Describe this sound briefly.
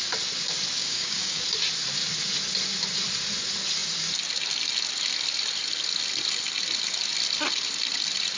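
Food sizzling in a hot pan.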